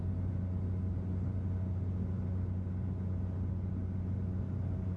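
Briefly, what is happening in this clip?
Small charter propeller plane's engine and propeller running at a steady cruise in flight, a constant low drone heard from inside the cabin.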